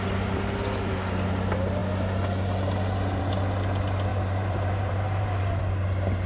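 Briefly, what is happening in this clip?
Diesel engine of heavy earthmoving machinery running steadily with a deep drone.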